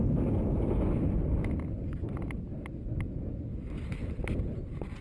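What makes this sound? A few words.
wind noise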